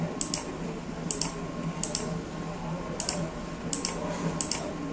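About seven sharp, single clicks at irregular intervals from operating a laptop's controls, over a faint steady hum.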